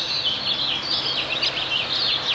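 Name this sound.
songbird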